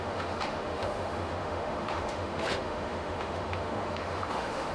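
Scattered light clicks and scrapes of a scooter's oil-filter cap being pushed in against its spring and worked onto the threads of the filter housing by gloved hands, over a steady low hum. The sharpest click comes a little past halfway.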